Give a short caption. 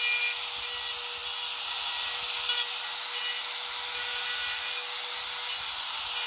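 Electric router running at constant speed with its bit cutting a hinge mortise in a wooden door edge through a plastic hinge template.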